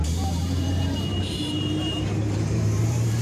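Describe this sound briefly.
A vehicle's engine running while under way in city traffic.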